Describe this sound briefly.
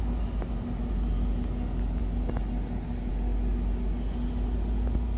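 Tri-Rail push-pull train departing: the diesel locomotive's engine runs with a steady deep drone over wheel and rail noise as the train moves off.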